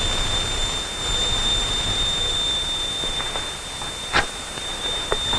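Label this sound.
oscillator tone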